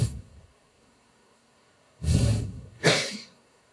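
Three loud puffs of breath close to the microphone, a single one at the start and two in quick succession near the end.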